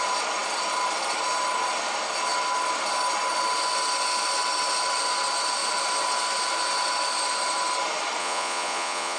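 Bandsaw cutting through 3/4-inch white pine: a steady whir with a thin whine over it. The whine stops about seven and a half seconds in as the cut ends, while the saw runs on.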